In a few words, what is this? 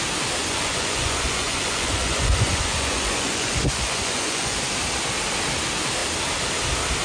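water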